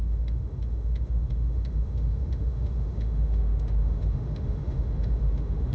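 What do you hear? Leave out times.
Steady low road and engine rumble of a car being driven, heard from inside the cabin.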